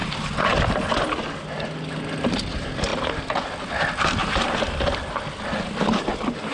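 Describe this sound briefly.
Fezzari La Sal Peak mountain bike rolling over rough, wet slickrock: tyres scrubbing on rock and grit, with irregular knocks and rattles from the bike as it drops over ledges, louder clatter in bursts.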